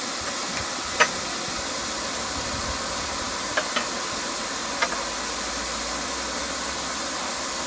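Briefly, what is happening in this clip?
Steam blowing off from the boiler of William Hedley's 1813 Wylam steam locomotive: a loud, steady hiss as excess boiler pressure is released, with a few sharp clicks.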